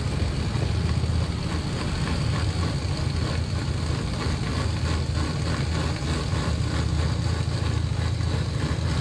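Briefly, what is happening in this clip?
Cotton candy machine running steadily as floss is spun, a continuous low hum that does not change in pitch or level.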